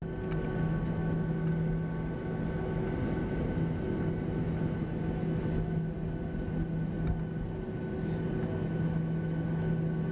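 Jet airliner's engines running steadily at low power while the aircraft taxis, heard from inside the cabin: a loud, even hum with several steady whining tones over it.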